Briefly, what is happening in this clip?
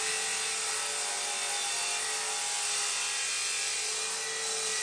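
Bench grinder's abrasive wheel grinding a steel kukri blade.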